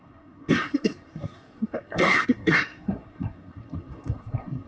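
A man coughing: two coughs about half a second in, then two louder coughs about two seconds in.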